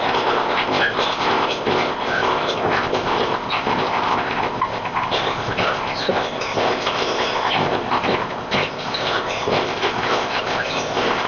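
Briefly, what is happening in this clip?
Kiddie-ride fire engine rattling and clacking as it runs along, with children's voices in the background.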